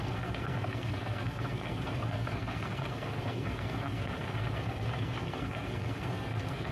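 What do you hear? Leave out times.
Whole chicken deep-frying in a pot of hot oil: a steady sizzle and bubbling of the oil, over a steady low hum.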